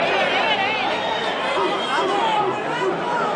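Large street crowd chattering, many voices talking over one another at a steady level.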